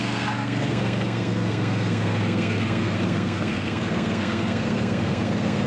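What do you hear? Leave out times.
Homemade circular-saw sawmill running: the engine that drives it runs steadily while the big blade rips through the log on the carriage, with a hissing cutting sound over the engine.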